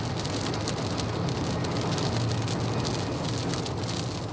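Rain hitting a car's windscreen while driving, over the steady drone of tyres and engine heard from inside the cabin.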